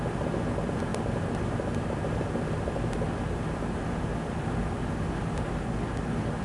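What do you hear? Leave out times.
Steady rumble of a heavy breeze buffeting the microphone, with no breaks or changes.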